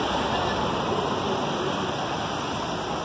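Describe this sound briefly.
Steady rushing street and vehicle noise picked up by a phone's microphone, with no siren sounding.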